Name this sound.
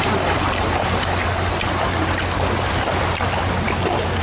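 waves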